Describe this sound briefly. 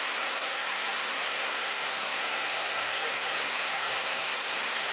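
Steady hiss of a small blower motor, with a faint high whine running through it.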